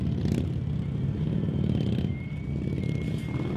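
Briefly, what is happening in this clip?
Harley-Davidson police motorcycles' V-twin engines running at low revs through slow, tight turns, the throttle rising and falling a little, with scattered light clicks.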